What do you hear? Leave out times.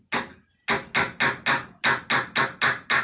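Hammer striking a galvanized iron sheet.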